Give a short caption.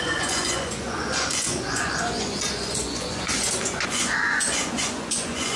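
Irregular light clicks and clinks of kitchen utensils being handled during food preparation.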